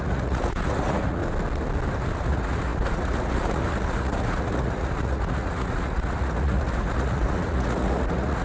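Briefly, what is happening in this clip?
Car driving along a lane: continuous engine and tyre-on-road noise, loud and steady, heaviest in the deep range.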